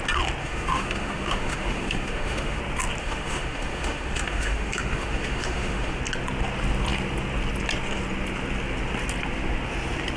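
Close-up eating sounds: chewing and biting into crispy pata (deep-fried pork knuckle), with scattered small clicks at irregular intervals.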